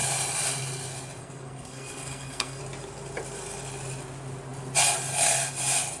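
Dry instant noodles tipped into boiling water in a steel pan, splashing and hissing, then a quieter bubbling. From about five seconds in comes loud, irregular scraping and clattering: the noodles being stirred against the pan's steel sides. A steady low hum runs underneath.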